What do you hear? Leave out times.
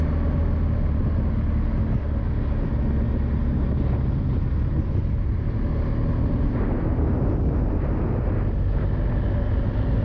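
BMW R1250 GS boxer-twin motorcycle running steadily at road speed, heard through a bike-mounted microphone with heavy wind rush.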